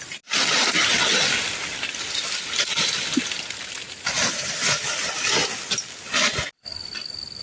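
Dry bamboo branches and dead leaves rustling and crackling as they are dragged and shoved with a long wooden pole, in several loud surges. Near the end the sound cuts off, leaving a faint steady insect buzz.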